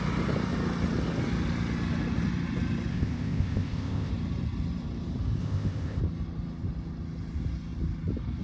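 Kawasaki Brute Force 650 ATV's twin-cylinder engine running steadily under throttle as the quad drives away. It grows fainter over the last couple of seconds.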